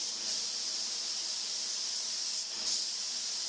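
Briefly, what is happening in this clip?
Siphon-feed spray gun spraying paint: a steady high hiss of compressed air and atomised paint.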